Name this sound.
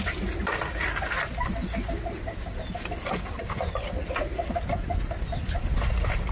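animal calls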